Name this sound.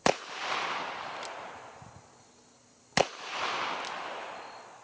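revolver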